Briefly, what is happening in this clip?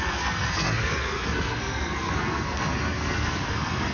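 Heavy earthmoving machine's diesel engine running steadily under load.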